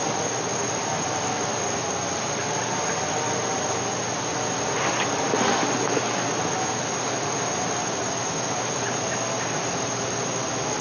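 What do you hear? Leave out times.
Steady, high-pitched chorus of singing insects, one continuous shrill tone that never breaks.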